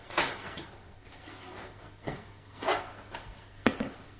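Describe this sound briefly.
Scattered short knocks, clicks and rustles of someone rummaging under a cloth-skirted steel kitchen bench, over a faint steady hum.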